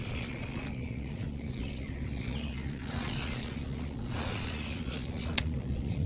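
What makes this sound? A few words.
dog grooming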